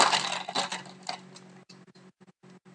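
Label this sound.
card pack wrapper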